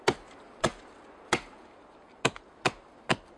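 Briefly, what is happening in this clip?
Axe chopping into a branch laid on a log: eleven sharp strikes.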